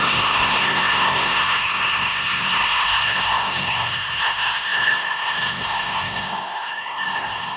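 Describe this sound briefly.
Scattered light knocks and clicks as the saw and board are handled.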